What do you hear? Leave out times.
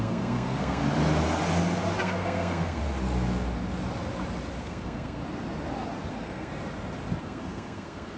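A motor vehicle passes close by on the street.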